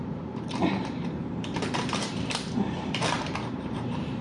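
Eating crispy fried chicken close to the microphone: a run of quick crackly clicks from the crunchy breading, thickest in the middle, with a couple of short mouth noises.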